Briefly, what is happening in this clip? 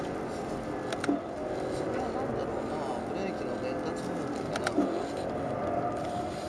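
In-cabin sound of a Lexus LC500's 5.0-litre V8 on track. It starts high as the car brakes and shifts down.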